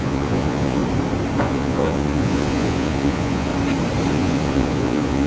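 Steady hum of commercial kitchen machinery with a low drone running through it. A chef's knife cutting salmon on a plastic cutting board gives a single sharp tap about a second in.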